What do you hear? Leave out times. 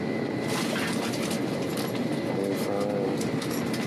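Steady rushing air-system noise inside the cabin of an Airbus A320 parked at the gate, with a thin high whine running through it and scattered light knocks and rustles.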